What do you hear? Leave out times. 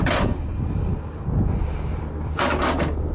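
A utensil clicking and knocking against a frying pan.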